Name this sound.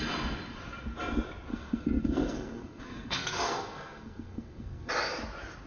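breathing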